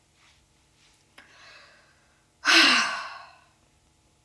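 A woman sighing: a faint breath in, then about halfway through a loud, voiced exhale that falls in pitch and trails off.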